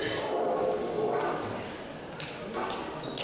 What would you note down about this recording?
The great and beautiful Utopia library. It is intended as a meeting place, so silence is not required.